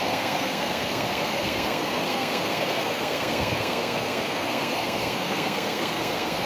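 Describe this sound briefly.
Mountain stream rushing steadily over rocks.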